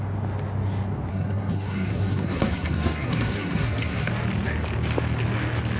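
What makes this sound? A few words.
grass rustling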